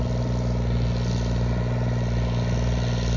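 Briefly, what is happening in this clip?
John Deere 5105 tractor's turbocharged diesel engine running with a steady deep drone that grows a little louder.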